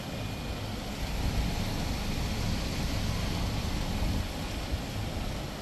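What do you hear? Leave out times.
Wind buffeting the microphone outdoors: a low, unsteady rumble with a faint hiss above it.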